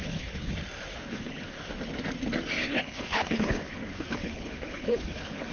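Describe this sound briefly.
Mountain bike rolling down a dirt trail: wind rushing over the microphone and tyres running over dirt and rock.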